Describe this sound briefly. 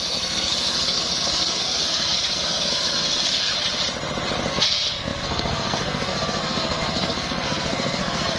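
Homemade circular sawmill running steadily, its engine rumbling under the spinning blade.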